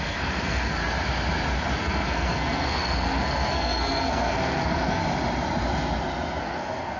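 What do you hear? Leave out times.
Freight train of rail tank wagons rolling past at speed: a steady rumble and rattle of wheels on rail.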